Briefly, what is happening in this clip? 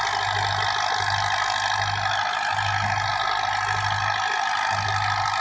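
Belarus 510 tractor's diesel engine running under load while driving a wheat thresher, with the thresher's drum and blower making a loud, steady hum. Underneath is a low throb that pulses unevenly.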